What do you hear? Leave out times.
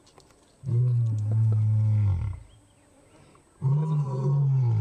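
Lion roaring bout. It opens with a few long, low roars.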